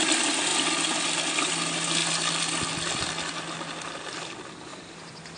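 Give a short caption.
A male horse urinating in a steady stream into a plastic bucket.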